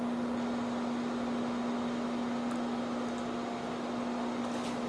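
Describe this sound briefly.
Steady machinery hum holding one constant low tone, unchanging in level.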